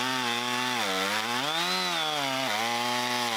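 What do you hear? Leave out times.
Gas chainsaw cutting through a large oak log at full throttle.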